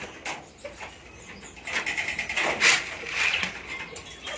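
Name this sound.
myna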